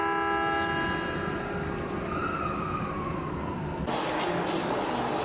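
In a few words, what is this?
train horn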